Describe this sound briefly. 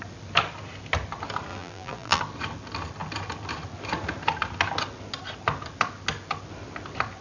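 Irregular small clicks and taps of a screwdriver turning the brass terminal screws on plastic modular switches, with the plastic switch board being handled.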